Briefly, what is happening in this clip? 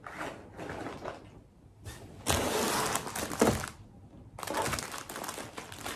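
Rustling of a canvas tote bag and crinkling of its contents as they are pulled out and handled.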